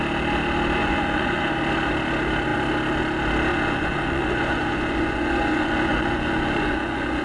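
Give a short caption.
A 1996 Yamaha Kodiak 400 ATV's single-cylinder four-stroke engine running steadily as it is ridden.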